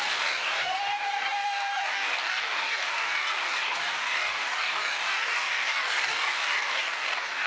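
A large audience applauding steadily. About half a second in, one held whistle rises above the clapping.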